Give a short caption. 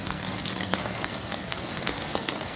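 Steady rain falling on garden plants and hard ground: a dense, even patter of drops.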